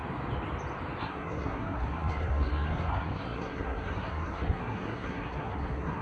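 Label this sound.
outdoor ambience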